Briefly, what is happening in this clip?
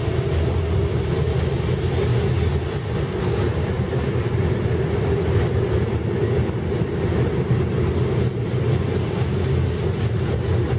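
Freight train of open box wagons rolling past behind a DB Railion electric locomotive: a steady rumble of wheels on rails.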